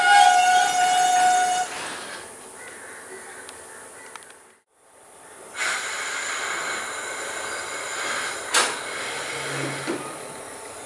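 Train horn sounding a held, multi-tone blast that stops about one and a half seconds in, followed by the steady running noise of the train at the platform, with a sharp knock later on.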